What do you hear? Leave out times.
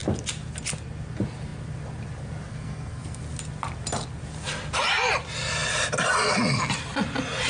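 Scattered small clicks and clinks at a table as a man lights a cigarette.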